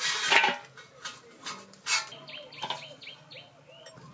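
A whole chicken being cut apart on an upright blade: a loud rough crunch at the start, then several sharp cracks as the joints are split. A small bird chirps a quick run of short, falling chirps in the middle.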